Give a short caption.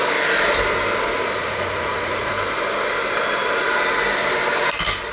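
Electric hand mixer with dough hooks kneading dough in a stainless steel bowl.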